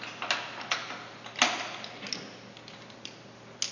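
Irregular sharp clicks and knocks, about six in four seconds, from the controls of a Lagun FCM1600 milling machine being worked: the feed-speed selector dial and levers being turned and shifted. A steady low hum from the running machine sits under them.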